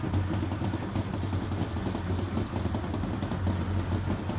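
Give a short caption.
Homemade helicopter's carburetted engine running steadily at an even, low speed, driving the newly built driveshaft during its first drive test.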